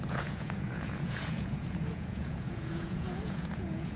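Wind buffeting the microphone, a steady low rumble, with a few faint high gliding calls or voices in the second half.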